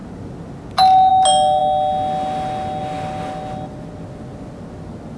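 Two-note ding-dong doorbell chime: a higher note, then a lower one about half a second later, both ringing out and fading over a couple of seconds. A steady low hum lies underneath.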